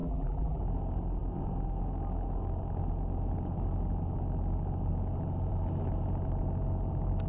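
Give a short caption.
Semi truck's diesel engine and road noise heard from inside the cab while cruising at steady speed: an even, unchanging low drone.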